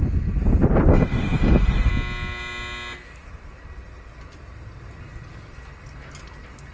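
Maruzen MDDT6E door-type commercial dishwasher: the wash spray runs loudly inside the chamber, then a steady buzzer tone sounds for about two seconds as the washing stops, marking the end of the cycle. After that the machine is much quieter.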